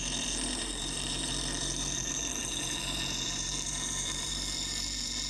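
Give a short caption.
Bench grinder running with a rusty steel knife blade held against its wheel: a steady motor hum under the even noise of grinding.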